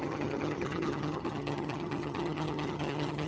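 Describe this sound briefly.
Single-cylinder diesel engine of a two-wheel power tiller running with a steady, rapid firing rhythm.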